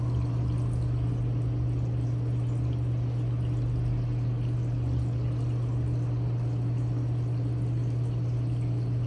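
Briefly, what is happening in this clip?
Reef aquarium water circulating: water pouring and trickling steadily over a constant low hum, unchanging throughout.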